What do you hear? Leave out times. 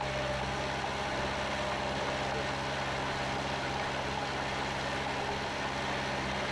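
Diesel engine of heavy earthmoving machinery running steadily at a constant speed.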